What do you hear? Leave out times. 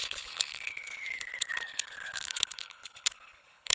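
Small flat blade scraping thick paint off a metal bicycle wheel hub.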